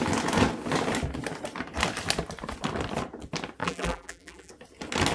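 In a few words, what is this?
plastic bag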